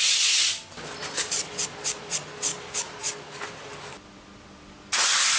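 Aerosol spray-paint can: a steady hiss of spraying, then the can's mixing ball rattling in quick regular clicks, about three to four a second, as it is shaken, then a second steady spray hiss starting near the end.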